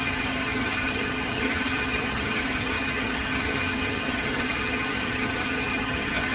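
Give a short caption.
Film projector running: a steady motor-and-fan hum made of several constant tones over a low hiss, without change.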